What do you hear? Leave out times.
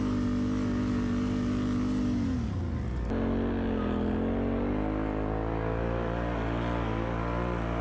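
Can-Am ATV's V-twin engine running under steady throttle while riding.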